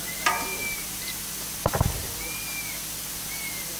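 Two quick low thumps close together about halfway through, the loudest sound here, over faint short high chirps that recur every second or so.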